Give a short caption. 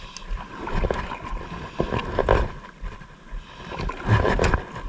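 Gusty wind buffeting the microphone and water sloshing against a small boat, while a conventional jigging reel is cranked steadily, winding line in.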